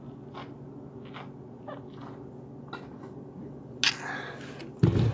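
Gulps from a plastic water bottle, with faint clicks of swallowing, then the bottle set down on a wooden table and hands bumping the camera: a scrape, a loud low thump and a sharp knock near the end. A steady low hum runs underneath.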